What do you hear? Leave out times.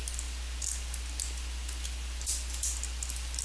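Computer keyboard typing: a few short, scattered runs of key clicks, over a steady low hum.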